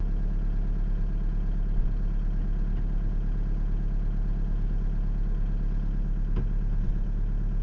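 Turbo-diesel (TDI) rally car engine idling steadily, heard from inside the stripped cabin, with a couple of brief knocks.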